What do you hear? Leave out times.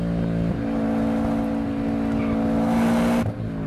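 A car engine heard from inside the cabin, accelerating hard through the gears: the revs climb in each gear and drop at every upshift, several times over.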